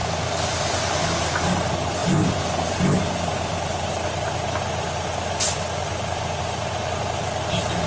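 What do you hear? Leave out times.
Dump truck's engine running steadily while its raised bed tips out a load of soil.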